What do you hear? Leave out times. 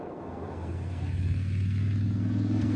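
Car engine and tyre noise on wet asphalt, heard from inside the car.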